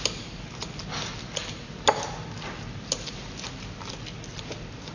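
Metal fork clinking against a stainless steel bowl while mashing ripe bananas: irregular light clicks and pings, the loudest about two seconds in.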